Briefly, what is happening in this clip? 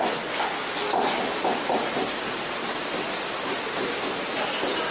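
Marker pen writing on a whiteboard.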